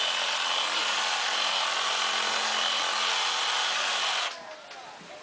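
Reciprocating saw running steadily with a faint whine as its blade cuts into a pumpkin, stopping suddenly about four seconds in.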